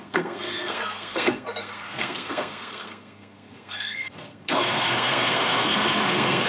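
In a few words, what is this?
ice shaver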